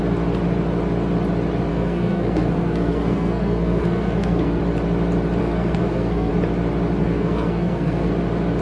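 Steady machine hum made of several fixed low tones, holding at an even level throughout.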